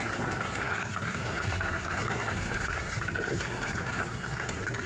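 Chicken drumsticks frying in hot oil in a pan: a steady crackling sizzle.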